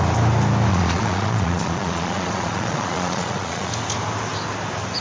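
Street traffic: a passing vehicle's engine rumble, loudest at first and fading over the first couple of seconds, over steady street noise.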